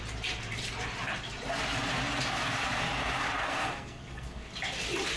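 A floor cloth being swished and sloshed in a plastic bucket of water, loudest about one and a half to three and a half seconds in, then wrung out over the bucket with water dripping back in near the end.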